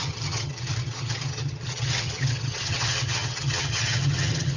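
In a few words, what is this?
plastic packaging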